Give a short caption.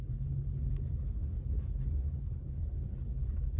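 Steady low rumble of a car driving through deep snow, heard inside the cabin: engine and tyres rolling over snow-covered road, with a few faint clicks.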